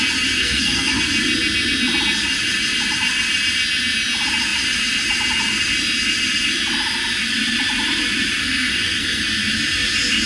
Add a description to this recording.
Cicada sounds, Bird sounds, Zoom H2n MS+XY